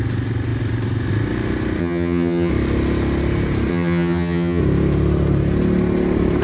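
ATV (quad bike) engine running steadily at low trail speed, its pitch rising a little about one and a half seconds in, with a brief rattle near the end.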